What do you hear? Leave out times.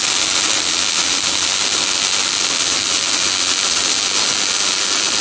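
YesWelder MIG-205DS MIG welder running a bead on steel with .035 wire.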